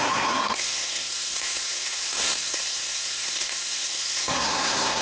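Steady background hiss, with one brief soft rustle about two seconds in.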